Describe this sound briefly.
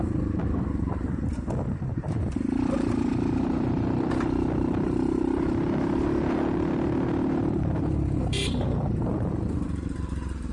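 A motor vehicle's engine running on the move, its pitch rising and falling over a loud rushing noise.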